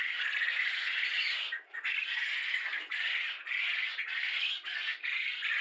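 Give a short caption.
Dense chorus of many young Japanese quail chirping and peeping together, cutting out suddenly for brief moments a few times.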